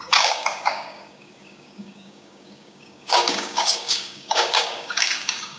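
Computer keyboard keys being typed in short bursts of clicks: a brief run about a third of a second in, then quicker, denser runs from about three seconds in to the end.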